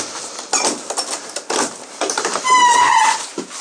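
A key clicking and turning in the lock of a front entrance door, a few sharp clicks as it is unlocked, then a short high squeak about three seconds in as the door swings open.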